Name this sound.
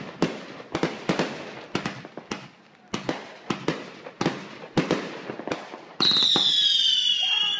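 fireworks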